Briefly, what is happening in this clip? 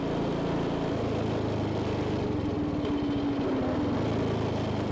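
1952 Guiller scooter's small engine running loud while riding, its pitch drifting up and down with speed.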